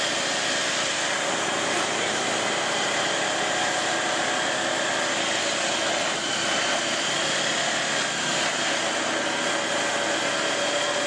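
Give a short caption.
Multiple tie tamper (railway track-tamping machine) running continuously, its engine, hydraulics and vibrating tamping tines working in the ballast. There is a steady high whine over the machine noise.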